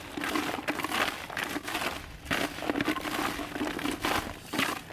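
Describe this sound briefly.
Frozen, rock-hard carp boilies being stirred in a container after coating in liquid glug: a continuous rattling clatter of hard baits knocking against each other and the container.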